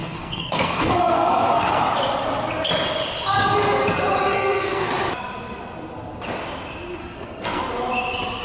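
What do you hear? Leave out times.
Badminton doubles rally in a large indoor hall: repeated sharp smacks of rackets on the shuttlecock and players' footsteps on the court, with voices talking and calling out.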